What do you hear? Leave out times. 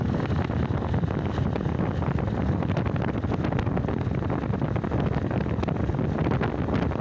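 Steady wind rush over the microphone on a moving motorcycle, with the motorcycle's engine running beneath it at cruising speed.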